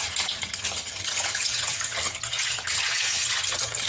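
A striped paper bag crinkling and rustling as it is unfolded and opened by hand, a run of irregular crackles that gets louder in the second half. A low steady hum sits underneath.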